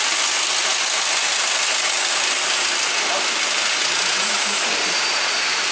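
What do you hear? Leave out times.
Forklift engine running as the truck pulls away, slowly fading.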